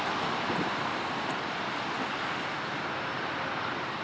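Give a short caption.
Jet engines of a Boeing 777-300ER (GE90 turbofans) at takeoff thrust.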